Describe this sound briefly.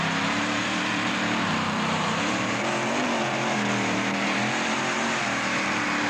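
Supercharged engine of a modified pulling tractor running at full throttle under load on the track, a loud, steady note that wavers slightly in pitch.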